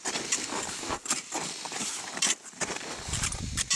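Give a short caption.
Climbers' boots crunching on snow, mixed with heavy rubbing and buffeting noise on the microphone that comes and goes irregularly.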